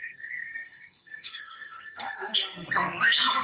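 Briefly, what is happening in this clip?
A young male white-rumped shama (murai batu) singing in its cage.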